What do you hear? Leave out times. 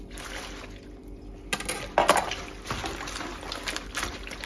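Water splashing, trickling and dripping as scallions are washed by hand in a stainless steel bowl in a sink.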